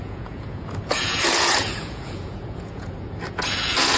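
Handheld electric screwdriver running on screws in a projector's plastic housing, in two short runs about two and a half seconds apart. Each run starts softer and turns louder for its last moment.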